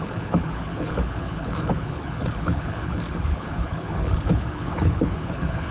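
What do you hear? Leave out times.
A small wrench tightening a new bleeder screw into a Honda Gold Wing GL1100 front brake caliper, making scattered light metal clicks and ticks over a steady low hum.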